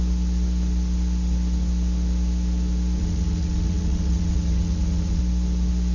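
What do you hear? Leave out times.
Steady low electrical hum with faint hiss, unchanging throughout: the soundtrack of a film shot silent holds only transfer noise.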